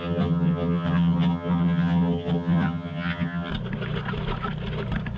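Wet salt slurry being added over bluegill in a plastic 5-gallon bucket: scattered short clicks over a steady low hum, which cuts off suddenly near the end.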